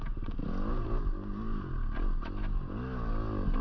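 Off-road dirt bike engine, revving up and falling back again and again as it is ridden over rough trail, with a few sharp knocks and clatter from the bike.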